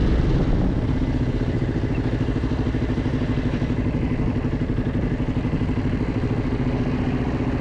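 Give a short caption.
ATV (quad bike) engine running steadily under the rider, its pitch wavering up and down a few times as the throttle changes.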